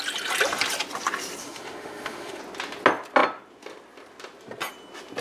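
Water pouring from a glass measuring cup into a stainless steel saucepan, tailing off over the first second or so. About three seconds in come two sharp knocks a moment apart.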